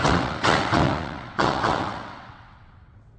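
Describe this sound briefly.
A hammer striking again and again, fixing a rubber edge strip down along the floor. First come two light taps.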